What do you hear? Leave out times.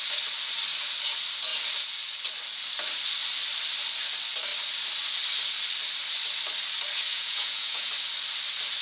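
Chopped onion and tomato sizzling in hot oil in a frying pan, with a spatula stirring and now and then clicking and scraping against the pan.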